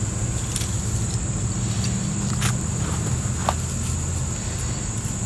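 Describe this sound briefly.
A steady high-pitched insect drone over a low hum, with a few faint clicks and rustles of dry wood shavings and scrapings handled on a stump.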